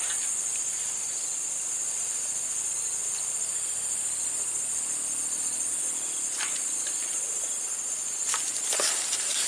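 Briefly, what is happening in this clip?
Steady high-pitched chorus of insects in swamp vegetation.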